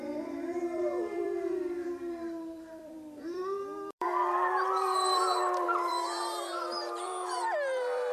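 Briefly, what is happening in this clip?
Several wolves howling together in chorus, long overlapping howls rising and falling in pitch.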